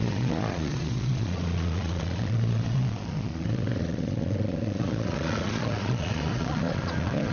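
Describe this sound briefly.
Loud car engines running and revving as performance cars pull away, with several rises in pitch.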